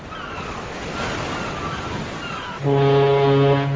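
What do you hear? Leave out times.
Surf washing on a shore with a few short, falling bird cries.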